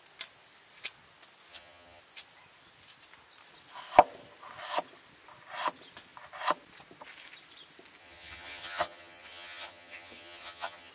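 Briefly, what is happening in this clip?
A large cleaver chopping lemongrass and chilies on a wooden chopping board: irregular sharp knocks of the blade striking the board, bunched into quicker cutting in places.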